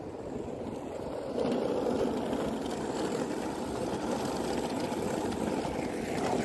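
Electric skateboard with a 350-watt rear hub motor rolling fast on asphalt: a steady rumble of the polyurethane wheels on the road surface, getting a little louder about one and a half seconds in.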